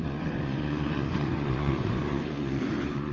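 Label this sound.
pit bike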